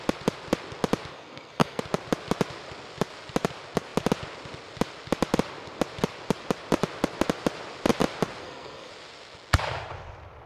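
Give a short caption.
Fireworks display.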